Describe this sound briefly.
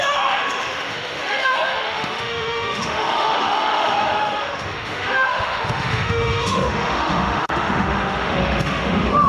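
A futsal ball being kicked and bouncing on a hardwood gym floor, amid indistinct voices of players and spectators, all echoing through a large hall.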